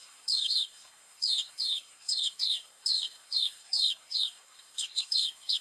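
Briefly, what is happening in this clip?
A colony of kecial kuning (yellow white-eyes) chirping together in fast, busy runs of short, high chirps, with brief lulls now and then. This is a colony-call recording used as a masteran, played to coax caged white-eyes into calling and opening their beaks.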